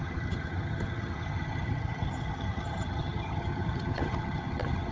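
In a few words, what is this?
curtain buckle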